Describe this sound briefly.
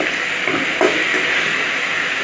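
Masala sizzling in a kadhai on a gas burner as fried rohu fish pieces are stirred into it with a metal spatula. The spatula scrapes and knocks against the pan a few times.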